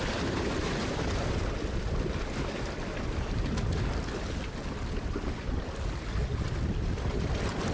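Wind buffeting the phone's microphone in a steady, heavy rumble, over sea waves washing against the rocks.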